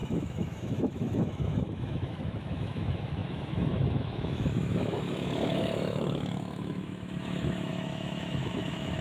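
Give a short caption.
Motorcycle engine running.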